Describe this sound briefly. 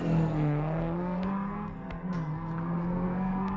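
Ford Escort Mk2 rally car engine revving hard as the car accelerates past.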